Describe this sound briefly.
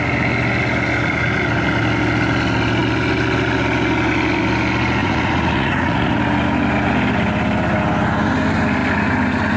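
Heavy diesel dump truck's engine labouring slowly up a climb under load. It grows louder as the truck draws close and passes.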